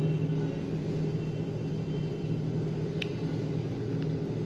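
A steady low hum in a room, with a single short click about three seconds in.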